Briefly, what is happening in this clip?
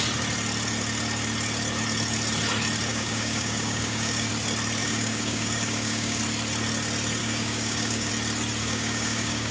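Motorcycle engine running steadily under way, with wind and road noise.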